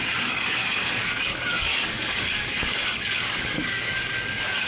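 A small geared mechanism whirring, with two sharp clicks about a second apart near the middle.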